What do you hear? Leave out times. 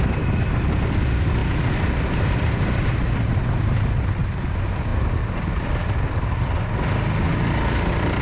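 Predator 420cc 13 hp single-cylinder four-stroke engine on a longtail mud motor running steadily under way.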